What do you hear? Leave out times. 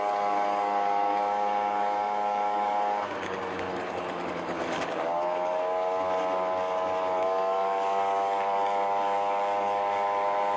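Honda Tact AF24 50cc two-stroke scooter engine running under way, with loud intake noise from an aftermarket air cleaner.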